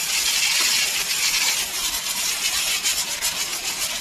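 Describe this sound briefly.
Water spraying steadily from a hose, showering down a horse's coat.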